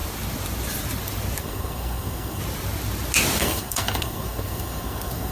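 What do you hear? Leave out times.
Hand wire strippers clicking as they strip a few millimetres of insulation off thin red wire.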